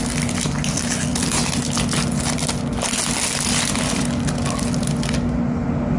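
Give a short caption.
Clear cellophane shrink-wrap on a cosmetics box crinkling and tearing in irregular crackles as it is cut with scissors and peeled off.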